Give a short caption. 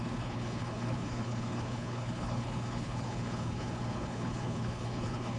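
Aircraft in flight: the engine drones steadily with a strong low hum, unchanging in pitch and loudness.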